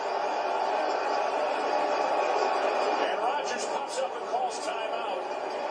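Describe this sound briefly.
A football game broadcast playing from a TV: a steady stadium crowd din.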